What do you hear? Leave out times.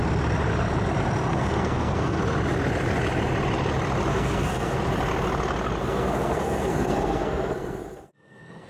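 A pair of Class 37 diesel locomotives with English Electric V12 engines approaching and passing at speed under hard power, hauling a test train.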